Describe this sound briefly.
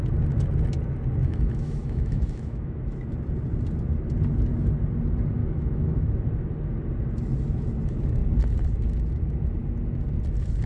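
A car driving along an open road, heard from inside the cabin: a steady low rumble of tyres and engine that swells and eases slightly with the road.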